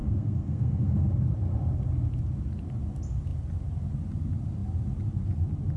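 Steady low background rumble, with a few faint clicks and one brief high chirp-like tone about two and a half seconds in.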